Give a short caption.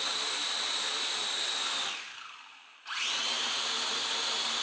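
Small quadcopter's four motors and propellers whining at full throttle while the craft sits on the table, in three long runs with a spool-down and spool-up between each.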